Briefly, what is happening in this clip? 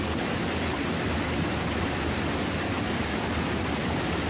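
Steady, even rushing noise with no distinct events standing out.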